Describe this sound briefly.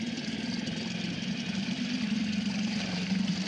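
Mariner 4 hp two-stroke outboard motor running steadily with its leg in a barrel of water, the water churning.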